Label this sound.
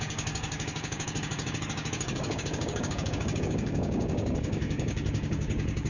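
boat engine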